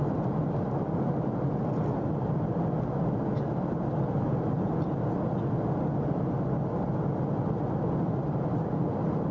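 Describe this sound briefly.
Steady in-flight cabin noise of a Boeing 747SP, a dense, even rush of engine and airflow noise heard from inside the passenger cabin, unchanging throughout.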